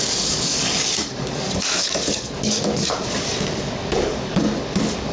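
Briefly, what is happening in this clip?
Cardboard shipping box being handled and its flaps pressed closed.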